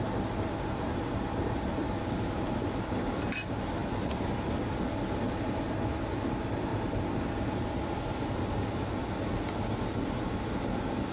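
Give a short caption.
Steady background hum and hiss.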